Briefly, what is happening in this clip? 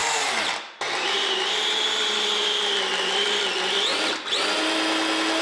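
RC snowmobile's Tekin T8 brushless electric motor spinning its studded drive track in the air, a loud whine that falls and rises in pitch with the throttle.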